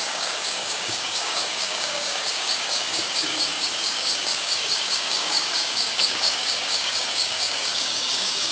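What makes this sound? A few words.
cicada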